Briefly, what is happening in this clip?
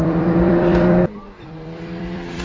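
Car engine running at a steady pitch.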